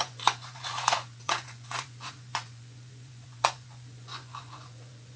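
Scissors snipping through a stencil transfer sheet: a string of short, crisp snips at irregular intervals, roughly one every half second to a second, over a faint low hum.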